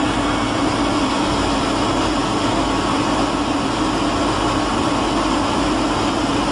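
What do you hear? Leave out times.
Steady cabin noise inside a Boeing 757-300 airliner on its descent to land: the rush of engine and airflow, with a low hum and a faint high whine above it.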